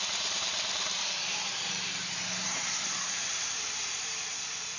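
Electric drill on the flywheel nut spinning a two-cylinder 15 HP Johnson outboard over for a compression test: a steady whir with a fast pulsing, slowly getting quieter over the last couple of seconds.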